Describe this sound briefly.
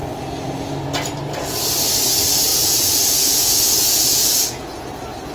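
Steady low rumble.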